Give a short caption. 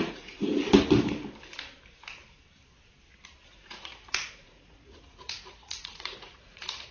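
A baby macaque eating a slice of tomato, with nearby handling.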